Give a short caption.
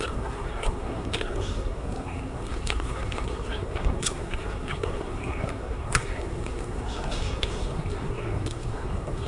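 Close-miked chewing and wet mouth sounds of a person eating rice and curry by hand, with many short sharp lip and tongue clicks.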